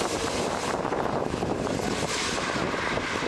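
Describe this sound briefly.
Porsche 911 Cabriolet's flat-six engine running as the car drives past and away along an autocross course, with wind buffeting the microphone.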